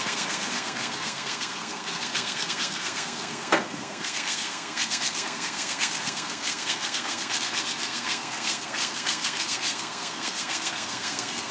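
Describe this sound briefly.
Scattered sharp clicks and knocks as red clam (akagai) shells and a shucking knife are handled and pried open over a stainless steel sink.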